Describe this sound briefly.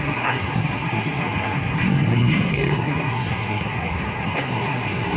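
Street traffic: a coach bus, cars and motorcycles running their engines in a slow jam.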